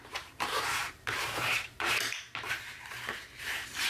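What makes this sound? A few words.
bone folder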